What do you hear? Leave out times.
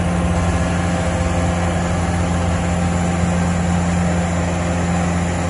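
The 74-hp Deutz diesel engine of a Baker Blue Streak 3674D portable band sawmill runs steadily at a constant pitch while the band blade saws lengthwise through a log.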